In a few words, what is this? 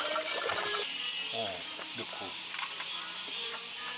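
insects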